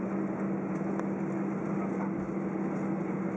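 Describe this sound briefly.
Steady cabin noise of an Airbus A319 taxiing: the engines' low, even drone with two steady tones, heard from inside the cabin.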